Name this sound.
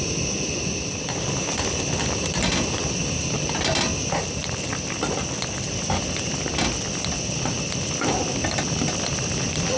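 knocking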